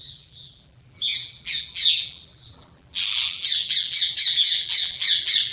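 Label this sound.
bird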